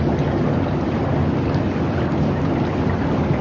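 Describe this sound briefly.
Water rushing and churning steadily in a bathtub full of bubble-bath foam.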